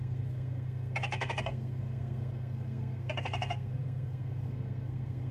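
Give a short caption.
Feeder crickets chirping.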